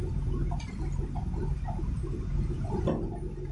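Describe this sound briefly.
Heavy, choppy low rumble of a container truck's diesel engine and cab while driving, with uneven short sputtering sounds on top.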